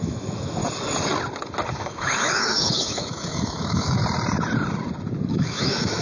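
Electric motor and drivetrain of a 1/16 Traxxas Summit VXL RC truck whining as it speeds past close by, loudest about two and a half seconds in, the pitch rising and falling as it passes; it whines past again near the end.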